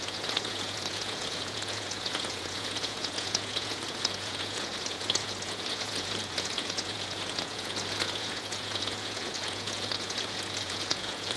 Pl. de la Gare, Houdain, France - Houdain - Pluie
Houdain (Pas-de-Calais)
Premières pluies d'automne.
sur le toit de la terrasse (surface plastique/plexiglass)
ZOOM F3 + Neumann KM 184